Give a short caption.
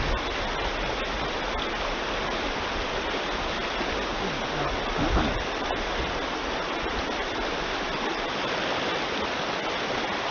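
Lower Kings River flowing steadily, a constant rush of moving water, with a few brief low bumps along the way.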